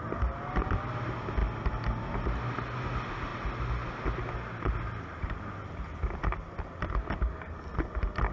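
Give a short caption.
Ski-Doo Expedition 900 ACE snowmobile's three-cylinder four-stroke engine running under way.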